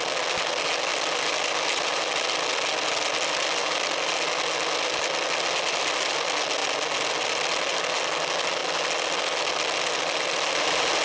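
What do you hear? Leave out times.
Electric motor and propellers of an FPV model aircraft running under power, heard from its onboard camera as a steady rushing noise with a low hum that wavers in pitch.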